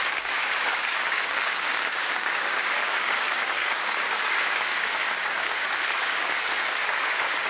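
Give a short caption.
Concert audience applauding steadily.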